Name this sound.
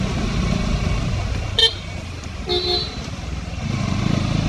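motorcycle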